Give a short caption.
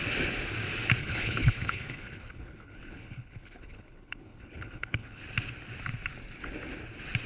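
Snowboard running fast downhill.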